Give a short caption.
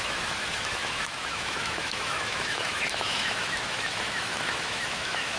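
A flock of Canada geese honking, many overlapping calls blending into a continuous chatter, with a few sharp clicks here and there.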